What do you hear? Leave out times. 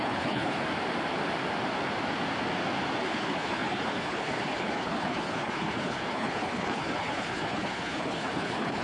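Ocean surf breaking on a beach: a steady, unbroken roar of waves.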